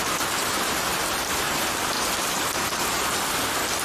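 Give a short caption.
Steady heavy rain: a dense, even hiss with scattered sharp drop ticks.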